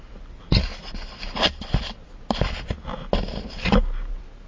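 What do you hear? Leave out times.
Rough scraping and rubbing against the rock face as a climber moves up it.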